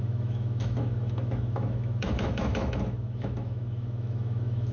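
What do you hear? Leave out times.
Plastic spoon stirring thick Alfredo sauce in a metal pan: soft scraping with scattered clicks.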